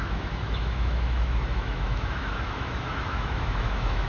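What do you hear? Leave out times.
Crow cawing in short series.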